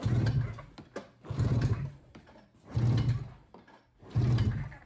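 Arctic Cat Mountain Cat snowmobile's two-stroke twin being cranked by its recoil pull-starter: four hard pulls about a second and a half apart, the engine turning over without firing because the spark plugs are out. The throttle is held wide open for a compression test.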